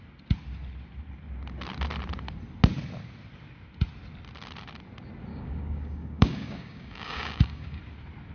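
Aerial firework shells bursting overhead: five sharp booms spaced a second or more apart, with stretches of hiss between them.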